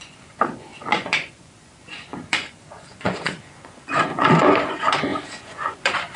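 Irregular knocks and clatters of hard objects being handled, with a longer, louder stretch of rattling about halfway through.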